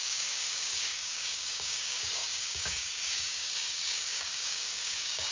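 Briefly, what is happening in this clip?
Pork belly sizzling in hot oil in a wok.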